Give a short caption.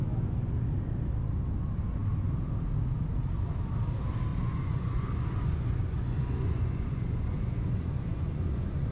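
Busy street ambience: a steady rumble of passing motorbike and car traffic, with faint voices in the background.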